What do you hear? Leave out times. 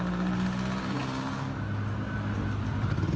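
Honda Beat FI scooter's small single-cylinder fuel-injected engine running at idle just after being started, its idle speed shifting up and down slightly. The idle has not yet settled after the ECU and throttle-position reset, which the mechanic takes as a sign that the reset must be repeated.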